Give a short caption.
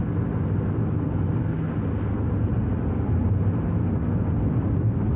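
Steady drone of a car travelling at highway speed, heard inside the cabin: tyre and engine noise with a low hum, unchanging throughout.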